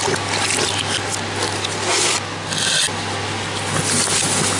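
Kitchen handling sounds played backwards: irregular scrapes, rubs and short swishes of cheesecake batter and a plastic blender jar, with a couple of louder hissing swishes around the middle. A steady low hum sits underneath.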